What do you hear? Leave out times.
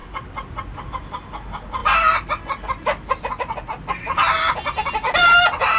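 Chickens clucking.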